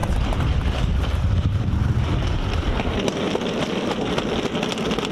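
Hard-shell wheeled suitcase rolled along a paved pavement, its small wheels rattling and rumbling over the paving.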